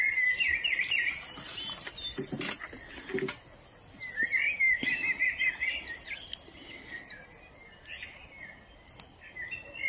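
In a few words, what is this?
bird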